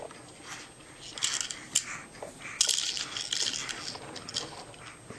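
Baby chewing and sucking on a plastic teething ring: irregular wet clicks and smacks, busiest in the middle.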